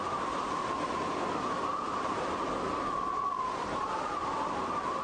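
Strong wind blowing: a steady rush with a wavering whistle riding on top, dying away at the very end.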